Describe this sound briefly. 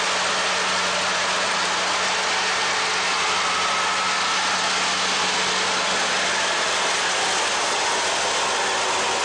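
Kubota ARN460 combine harvester running steadily while cutting and threshing rice: the loud, even drone of its engine and harvesting machinery, with a constant low hum.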